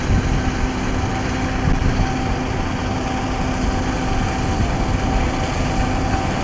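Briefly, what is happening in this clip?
John Deere S790 combine harvester running steadily as it cuts oilseed rape.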